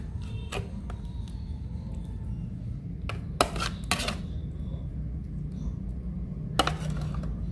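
A metal spoon knocking and scraping against a metal tray and a bowl while scooping kimchi: a handful of separate sharp clinks, the loudest about three and a half seconds in and near the end, over a low steady hum.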